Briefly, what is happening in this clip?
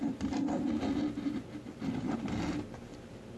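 A small die-cast toy tram and a paper sticker sheet are handled on a wooden tabletop: irregular scraping and rubbing.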